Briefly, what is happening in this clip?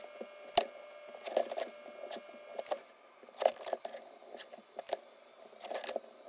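A steel ruler and pencil handled on mat board while lines are ruled.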